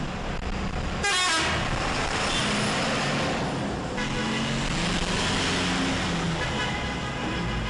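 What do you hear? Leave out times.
A convoy of heavy trucks running past, their engines rumbling.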